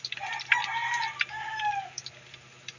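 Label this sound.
rooster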